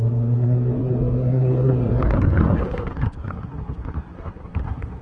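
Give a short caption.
Dodge Challenger HEMI V8 heard from inside the cabin, running at cruise.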